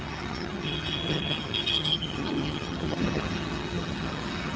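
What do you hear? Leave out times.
City road traffic heard from a moving vehicle: steady engine and road noise.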